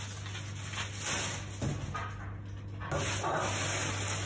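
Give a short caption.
Steady hiss over a low hum, with a few soft knocks and rustles as pieces of strawberry are dropped onto cornflakes in a bowl of milk.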